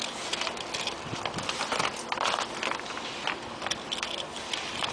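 Polyethylene root-barrier sheet crinkling and rustling as it is pulled and cut around a roof drain, with irregular sharp clicks and crackles from the plastic and the cutter.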